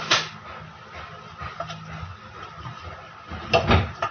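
Metal cake pan knocking and rattling on the counter as its inside is rubbed with butter by hand: one sharp knock shortly after the start and a quick cluster of knocks near the end, over a faint steady hum.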